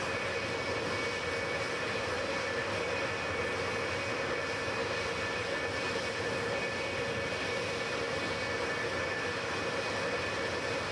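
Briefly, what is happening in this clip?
F-4 Phantom II's twin J79 turbojets running at ground idle: a steady high-pitched jet whine over broad engine noise.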